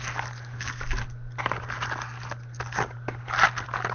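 Wrappers of 2013 Panini Contenders Football card packs crinkling and rustling as hands pull packs from the box and handle them, with a rapid, irregular run of crackles.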